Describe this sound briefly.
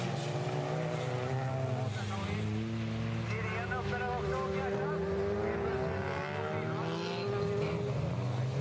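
Several folkrace cars racing flat out, their engines revving hard. Many overlapping engine notes rise and fall in pitch as the cars accelerate and change gear through the bend.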